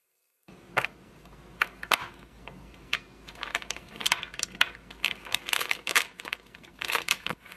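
Plastic food packaging crinkling and rustling as the outer bag is pulled open and the pouches inside are handled, with many sharp crackles; it starts about half a second in.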